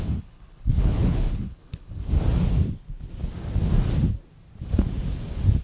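Chenille microfiber duster rubbed over a microphone grille: about six deep, rustling strokes, each around a second long, with short pauses between them.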